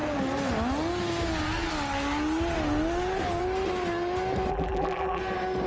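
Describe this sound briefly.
Sportbike engines revving hard during burnouts over a layer of tyre noise.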